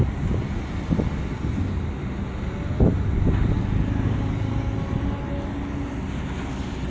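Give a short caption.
Kobelco long-reach excavator's diesel engine and hydraulics running steadily while it works the bucket.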